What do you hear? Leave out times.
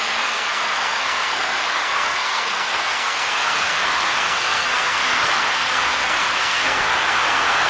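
Tundra RC airplane's motor and propeller running steadily, heard from a camera mounted on the plane: a steady hum under a loud rush of wind noise.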